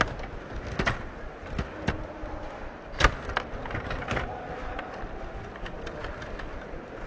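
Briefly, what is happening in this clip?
Table hockey game in play: irregular clacks and rattles of the control rods and the plastic players knocking the puck and the rink's boards.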